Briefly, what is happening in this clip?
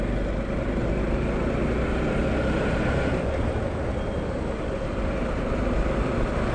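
Motorcycle engine running under way while riding, mixed with wind rush and road noise on the bike-mounted microphone.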